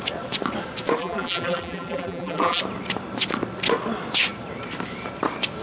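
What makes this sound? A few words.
tennis ball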